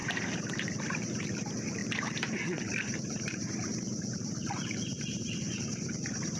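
Steady rush of fast-flowing floodwater swirling around people wading chest-deep through it, with scattered small splashes.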